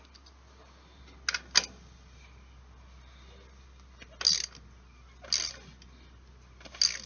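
Ratchet wrench working the bolts on a tractor's water pump housing: two sharp metal clicks, then three short rasping ratchet strokes about a second apart, over a steady low hum.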